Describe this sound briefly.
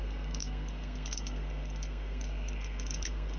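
Light, irregular clicks and taps of small plastic model-kit parts handled in the fingers as a part is tried for fit, over a steady low electrical hum.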